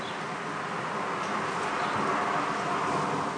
Rijeka, Propuh
world listening day
Rijeka, Croatia